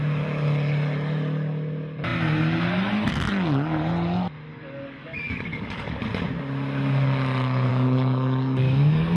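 Rally car engines racing uphill at high revs, pitch held steady and then dipping and climbing through gear changes. The sound cuts abruptly twice from one car to another. Near the end a Peugeot 106 accelerates hard, its engine note rising steeply.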